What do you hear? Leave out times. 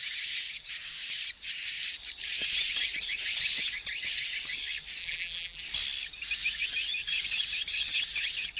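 Swiftlets chirping: a dense, continuous high twittering of many calls.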